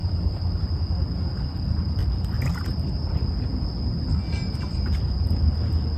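Steady high-pitched chirring of crickets over a low, even rumble of wind and water, with a few faint ticks.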